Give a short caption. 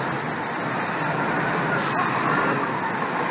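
Seagrave fire engine (pumper) driving slowly up and past close by, its diesel engine running over steady city traffic noise.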